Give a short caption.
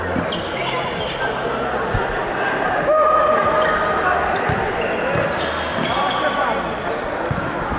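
Basketball being dribbled and bounced on an indoor court in a large, echoing hall.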